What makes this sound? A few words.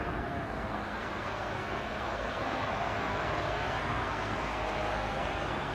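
aircraft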